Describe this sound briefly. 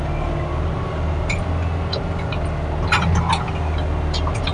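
Kubota RX-503S mini excavator's diesel engine running steadily, heard from the operator's cab, its note rising and falling as the arm works.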